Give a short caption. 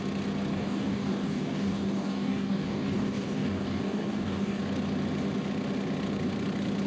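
John Deere 2038R compact tractor's three-cylinder diesel running steadily at working speed, with its PTO-driven rotary cutter chopping through dry corn stalks.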